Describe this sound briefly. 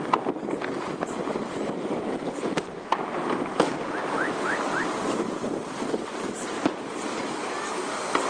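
Fireworks going off at a distance: scattered sharp bangs and pops over a steady hiss of city traffic.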